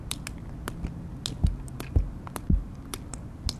rainwater dripping from the roof; some drops hitting my deadcat (what i had not realized)
the city, the country & me: april 25, 2012
99 facets of rain
Berlin, Germany